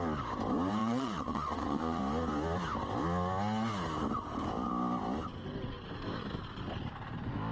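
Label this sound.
dirt bike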